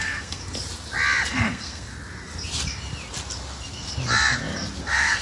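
Crows cawing: a few short caws early on, then a run of three in the last two seconds.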